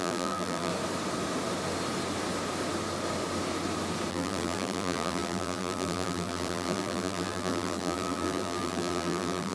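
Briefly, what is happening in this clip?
Loud, steady machine noise: a hum under a rushing noise.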